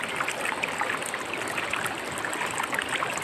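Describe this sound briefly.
Mountain stream flowing, a steady splashing rush of water.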